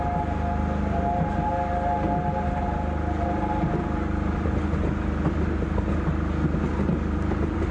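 The chime whistle of LNER A4 locomotive Sir Nigel Gresley sounding a steady chord of three notes, stopping about three and a half seconds in, over the steady rumble of the train running, heard from aboard the carriages.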